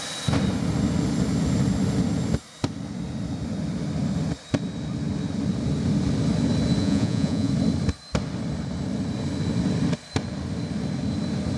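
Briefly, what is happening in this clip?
Jet car's turbine engine spooling up with several rising whines that settle into a high steady whine.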